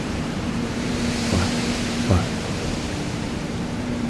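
Steady rushing background noise with a low steady hum from a meditation soundscape bed, under a calm voice softly saying 'flap, flap'.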